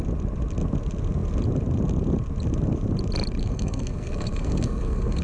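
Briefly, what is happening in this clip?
Wind rumbling over the microphone of a bicycle-mounted camera while riding, mixed with tyre and road noise from the bike.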